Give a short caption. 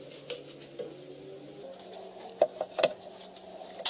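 Angle grinder with a thin cutoff disc cutting through a steel pipe clamped in a vise.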